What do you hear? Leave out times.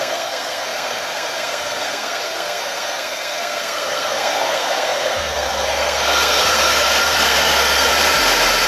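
Handheld hair dryer blowing steadily on a weave as it is brushed straight.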